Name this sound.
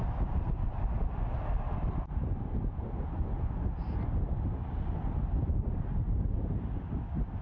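wind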